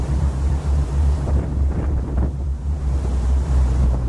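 A river tour boat's engine running with a steady low hum, mixed with wind buffeting the microphone and water rushing past the hull.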